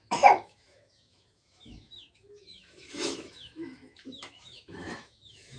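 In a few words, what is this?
cough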